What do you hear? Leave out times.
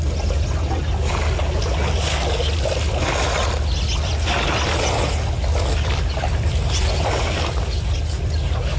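African elephants drinking at a waterhole: water splashing and trickling as they draw it up and pour it from their trunks, in irregular spells over a steady low rumble.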